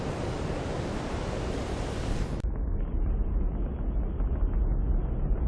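Space shuttle ascent noise: a steady rushing noise, then a sudden change about two and a half seconds in to a duller, deeper rumble.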